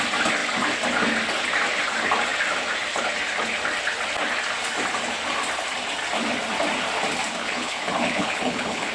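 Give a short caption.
A few sharp clicks and knocks.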